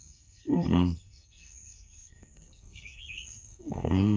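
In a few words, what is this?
pig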